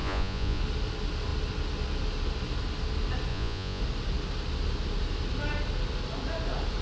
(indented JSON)
{
  "title": "haan, böttinger str, fa mohr, holzzuschnitt",
  "latitude": "51.19",
  "longitude": "7.00",
  "altitude": "136",
  "timezone": "GMT+1"
}